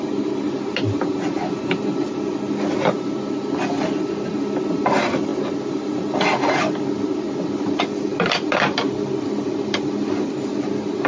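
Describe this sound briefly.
Maple and mahogany strips knocking against each other and the workbench as they are handled and pushed together, with short scraping and rubbing sounds between.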